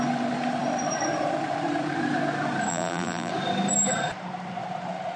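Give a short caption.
Road traffic: vehicle engines running along a busy town street.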